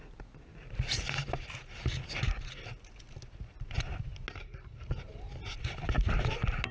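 Water splashing and sloshing as a hooked fish thrashes at the surface, with irregular sharp knocks and clicks.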